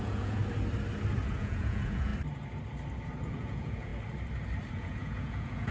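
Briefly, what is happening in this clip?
Steady low rumble of a vehicle engine running, under outdoor background noise.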